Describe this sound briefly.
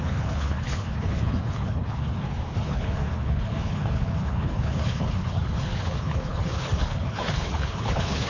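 Wind buffeting the microphone over shallow water.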